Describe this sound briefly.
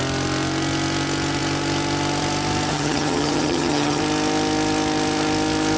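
Maruyama BIGM JC26 26cc two-stroke brush cutter engine running just after a pull start, its speed climbing slowly and steadily.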